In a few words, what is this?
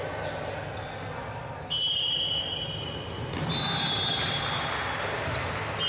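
dodgeball game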